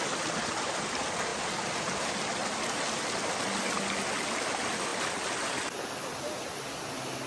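Shallow river water rushing and splashing over rocks close to the microphone, a steady rush that eases a little about five and a half seconds in.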